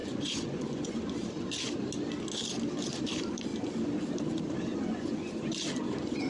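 Dyed baking soda clumps crushed and crumbled by hand on a steel plate, giving irregular soft crunches and crackles, a few louder ones standing out.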